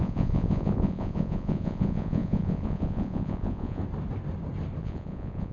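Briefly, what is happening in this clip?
Freight train passing, its wagon wheels clattering over the rail joints in a fast, dense run of clicks over a rumble.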